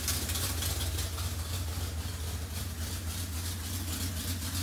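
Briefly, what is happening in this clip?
A few sharp knocks.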